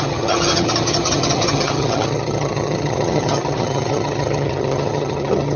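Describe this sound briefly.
Small motorcycle engine running steadily.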